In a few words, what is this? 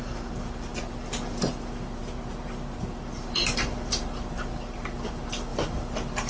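chopsticks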